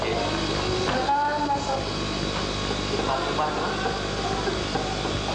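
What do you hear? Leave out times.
Indistinct voices talking, with no clear words, over a steady low hum and hiss.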